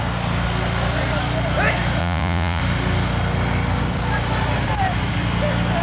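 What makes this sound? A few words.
lawnmower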